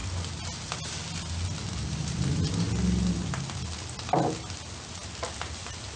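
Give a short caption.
Rice sizzling on a hot flat-top griddle, a steady hiss.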